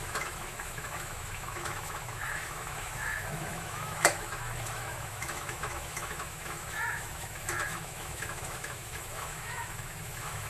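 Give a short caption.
A spoon stirring boiled cluster beans into thick tomato-masala gravy in a steel pan.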